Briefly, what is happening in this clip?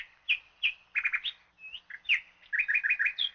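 Birdsong.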